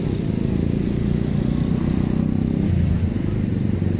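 Street traffic: vehicle engines running close by in slow, held-up traffic, a steady low rumble with a faint engine hum that swells in the middle.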